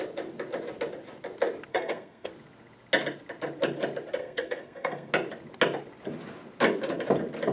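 Screwdriver tightening screws into the metal frame of a gas-pump canopy light fixture: a run of quick, irregular clicks, with a short pause about two and a half seconds in before the clicking resumes.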